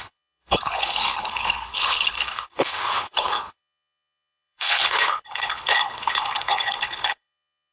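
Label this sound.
spoon stirring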